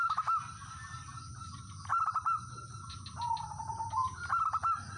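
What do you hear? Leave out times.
Male zebra dove singing over and over.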